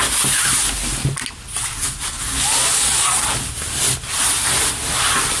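Cloth rustling as a large sunshade curtain panel is gathered and shifted across a sewing table, swelling and fading several times, with one sharp click about one and a half seconds in.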